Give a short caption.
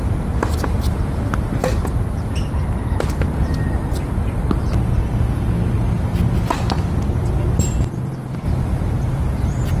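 Tennis balls struck by racquets during a rally.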